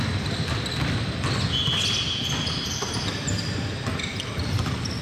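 Basketball being dribbled on a gym's hardwood court during play, with a high squeak lasting about a second near the middle, over the steady noise of the game.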